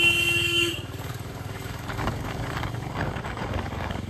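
Motorcycle engine running on the move in road traffic, with a vehicle horn giving one short, steady-pitched honk near the start.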